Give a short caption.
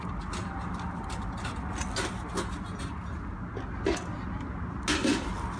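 Stainless-steel tabletop smoker being handled: light metal clinks and clanks as its wire rack and lid are set in place.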